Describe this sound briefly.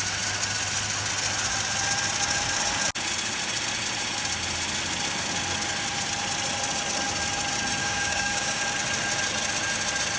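A 1969 Datsun 1300 pickup's four-cylinder engine idling steadily under the open hood, with a faint steady whine over the low hum.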